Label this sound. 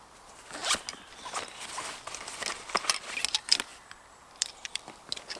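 zipper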